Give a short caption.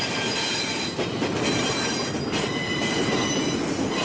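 Freight train of double-stack intermodal well cars rolling past, steel wheels rumbling steadily on the rails with high-pitched wheel squeal that comes and goes and occasional clacks.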